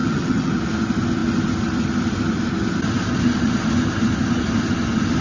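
A steady machine hum, like a motor or fan running continuously, with a low drone and a fainter higher whine held at an even level.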